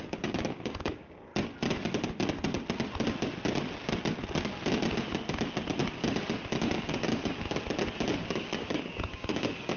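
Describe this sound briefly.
Fireworks display.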